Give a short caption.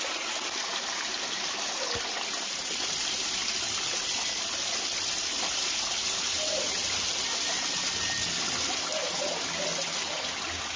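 Shallow river running over rocks: a steady trickling, babbling rush of water, with faint short chirps now and then.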